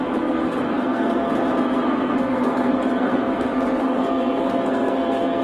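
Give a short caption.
O gauge three-rail model train running on its track: a steady motor hum with the clatter of many box car wheels rolling over the rails, swelling slightly as the train passes close.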